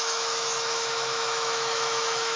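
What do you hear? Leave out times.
Porter-Cable 690 router on a CNC machine running at a steady high-pitched whine while its quarter-inch up-spiral bit cuts a wooden test piece.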